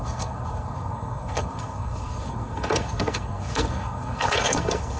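Plastic wiring-harness connectors and cables clicking and knocking as they are handled and fitted in a car's dashboard. There is a sharp click about three seconds in and several more near the end, over a low steady hum.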